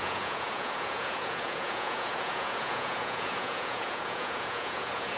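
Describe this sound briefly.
Steady, high-pitched chorus of insects chirring without a break.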